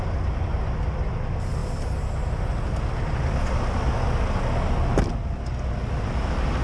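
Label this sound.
truck engine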